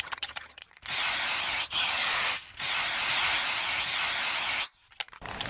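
Aerosol spray-paint can: a quick rattle of clicks, as when the can is shaken, then three long spray hisses with short breaks between them, the last about two seconds long, and a few more clicks near the end.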